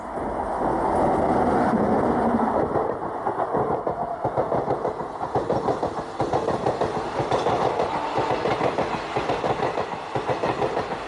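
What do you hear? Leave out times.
An express passenger train hauled by a WAP7 electric locomotive passes at speed.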